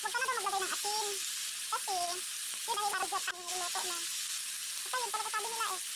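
Chicken pieces, onion and tomato frying in oil in a wok: a steady sizzle, with short high-pitched calls in the background every second or so. The sound cuts off abruptly near the end.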